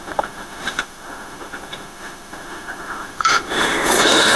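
Chopsticks and spoons clinking lightly against ceramic bowls, then about three and a half seconds in a sharp clink followed by about a second of noodles being slurped.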